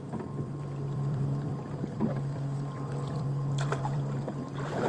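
Kayak on moving water: a few sharp knocks against the hull over a steady low hum, with the rush of water growing louder near the end.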